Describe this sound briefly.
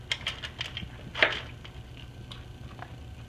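Plastic dog treat-puzzle toy clicking and knocking as a puppy noses its compartments and lids and eats kibble out of them. Scattered small clicks.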